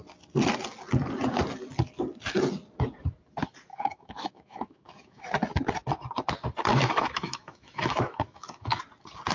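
Crinkling plastic wrap and rustling cardboard as a sealed box of Panini Contenders Optic football cards is unwrapped and opened, with the foil packs inside rustling. It is a run of short, irregular crackles, the sharpest about six and a half seconds in.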